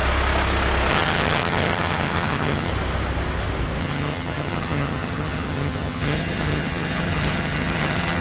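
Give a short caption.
Farm tractor engines running steadily as the tractors pass.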